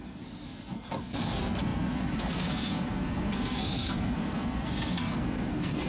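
A click, then a motor starts about a second in and runs with a steady low hum as the inflatable dinghy is hoisted out of the water, typical of an electric winch hauling the lifting line.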